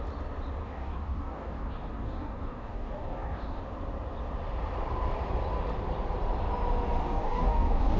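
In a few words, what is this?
vehicle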